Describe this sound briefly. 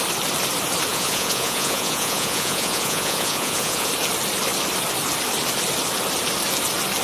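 Steady rain falling, an even wash of drops with no thunder.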